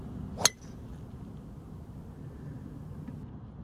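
A driver striking a teed golf ball: one sharp crack with a brief ring, about two-thirds of half a second in, over a faint, steady background rumble.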